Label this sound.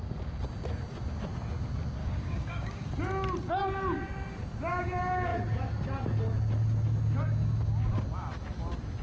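softball bat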